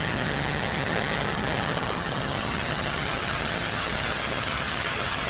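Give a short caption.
Waterfall rushing in a steady, loud roar of falling water.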